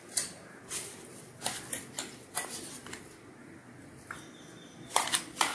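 A steel spoon scraping and tapping against a stainless-steel mixer-grinder jar as thick chilli chutney is scooped out: scattered light clicks, then a quicker run of sharper knocks near the end.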